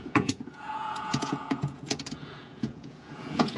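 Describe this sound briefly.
Wrench clicking and scraping on the nut of a braided stainless faucet supply hose at a plastic push-fit fitting as it is unscrewed, with irregular knocks and rattles of the tool and plumbing.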